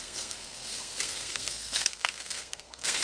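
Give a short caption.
Crackling and rustling of dry leaf litter over a steady outdoor hiss.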